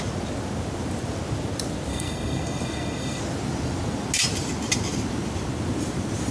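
A single short metal clink about halfway through as a thin metal windscreen is set down around a small camping stove on a perforated metal stove stand, with a couple of fainter ticks before it, over a steady low background noise.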